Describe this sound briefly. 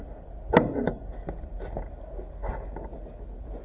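Workbench handling noise: a sheet of paper gasket material rubbing and sliding on a wooden bench, with scattered sharp knocks of tools or parts being set down, four of them louder.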